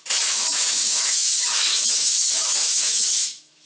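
Compressed-air blow gun blasting coolant and swarf off freshly machined aluminium parts in a mill vise: a loud, steady hiss that breaks briefly just after the start, then runs for about three more seconds and cuts off.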